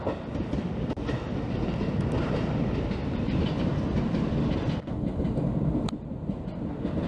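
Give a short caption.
JR Kyushu 787-series electric limited express passing through the station at speed without stopping: a loud rush with wheels clattering over the rail joints.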